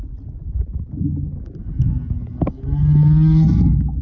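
Humpback whale calls heard underwater: a few short low moans, then a longer, louder call held at a steady pitch for about a second, starting a little past halfway.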